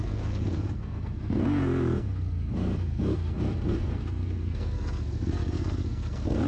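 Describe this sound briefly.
Yamaha Raptor quad's single-cylinder engine revving under throttle as the quad is ridden on its rear wheels in a wheelie.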